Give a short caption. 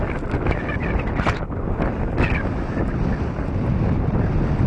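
Wind buffeting the microphone of a backpack-mounted camera on a moving chairlift, a loud steady rumble, with scattered clicks and rustles.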